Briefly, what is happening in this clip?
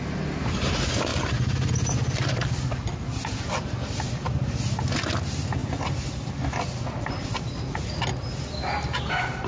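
Knife slicing boiled beef on a thick wooden chopping board, the blade tapping the wood in sharp, irregular clicks.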